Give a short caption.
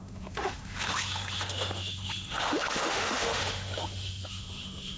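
Wading through mud and shallow water: irregular sloshing and splashing.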